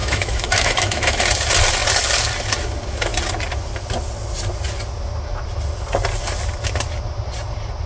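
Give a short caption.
Paper pages of a handmade journal rustling as they are turned and smoothed by hand, in scattered soft strokes.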